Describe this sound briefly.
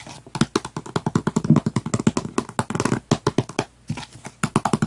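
Fingers scratching, rubbing and tapping over the faceted resin drills of a finished diamond painting. It makes a dense, irregular patter of small clicks and scrapes with brief pauses.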